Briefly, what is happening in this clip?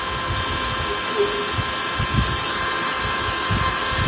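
CNC router spindle whining steadily as its small bit mills isolation tracks into a copper-clad circuit board.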